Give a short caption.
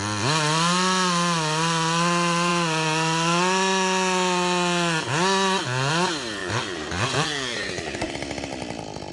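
Two-stroke chainsaw cutting into an ash trunk at full throttle.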